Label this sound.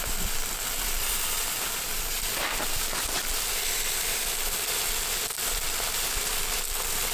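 grilling meat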